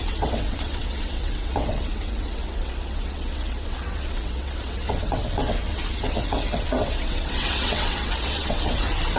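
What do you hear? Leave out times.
Spiced onion, tomato and mutton masala sizzling in oil in a stainless steel pan while a silicone spatula stirs and scrapes through it, with scattered light clicks.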